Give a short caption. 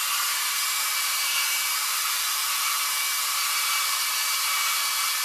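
Handheld hair dryer blowing steadily, a rush of air with a thin high whine from its motor.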